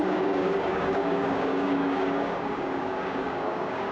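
Race truck engines running hard at speed around a dirt oval, a steady engine drone that eases off slightly about two and a half seconds in.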